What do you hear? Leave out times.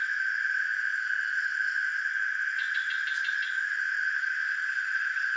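Night insect chorus: a steady, high-pitched drone.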